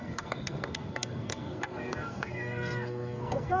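Sideline sounds at a youth soccer game: scattered sharp clicks and taps, distant shouted calls from the field about two seconds in, and a steady low hum. Near the end a spectator close by starts shouting "Go, let's go."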